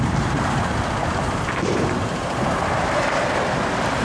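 Outdoor street noise: wind rumbling on the microphone over road traffic. There is a single short knock a little under two seconds in.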